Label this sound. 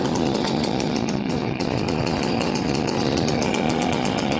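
leaf blower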